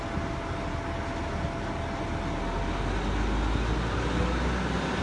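Heavy dump truck engine running close by with a low rumble that grows louder over the last few seconds, over a steady background of road traffic.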